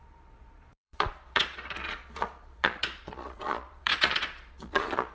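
Small glass spice jars clinking and clattering against one another and the counter as they are quickly lifted out of a drawer, a rapid run of sharp clinks with a bright ring that starts about half a second in after a brief dropout.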